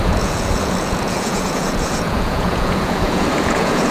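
Steady seaside wind and wash of the sea, an even rushing noise with no distinct events.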